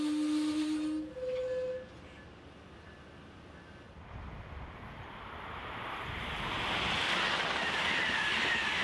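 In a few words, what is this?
train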